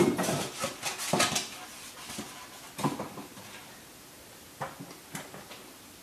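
Handling noise from unpacking a respirator turbine unit: a quick run of rustles and knocks as the boxed unit is lifted out, then a few single clunks as it is set down on the table and its cord is handled.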